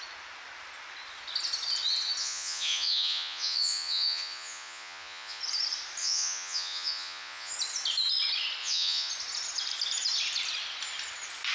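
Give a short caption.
A Eurasian red squirrel gnawing and chewing a walnut in its shell: quick, irregular scraping and crunching in bursts.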